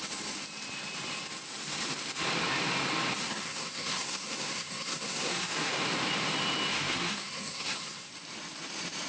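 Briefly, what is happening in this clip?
Electric arc welding on steel fence bars.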